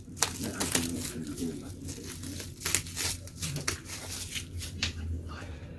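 Clear protective plastic film being peeled off the chrome parts of a new RC truck, crinkling and crackling irregularly as it comes away.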